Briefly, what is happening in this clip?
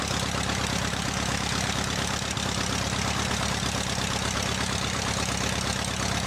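Nieuport World War I biplane's engine idling steadily on the ground, its propeller turning, with an even, unchanging beat.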